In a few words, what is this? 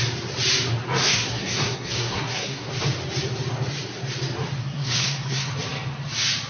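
pencil writing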